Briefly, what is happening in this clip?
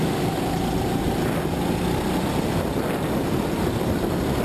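Go-kart engine running hard at racing speed, its pitch rising and falling through the corners, with wind buffeting the onboard microphone.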